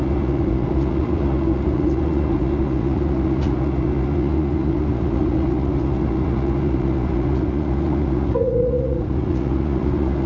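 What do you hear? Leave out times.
Steady in-flight cabin noise of a Boeing 737-800: the drone of its CFM56-7B turbofans and the rush of air, a low hum with two steady tones, heard from inside the cabin by the window.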